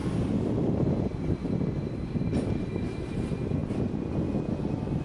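Hong Kong double-decker electric tram running along its rails, heard from on board: a steady low rumble with a faint high whine and a couple of sharp clicks about halfway through.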